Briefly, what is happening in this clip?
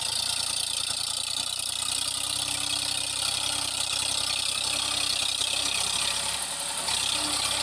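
Eicher 548 tractor's three-cylinder diesel engine running steadily as it pulls a cultivator through wet mud.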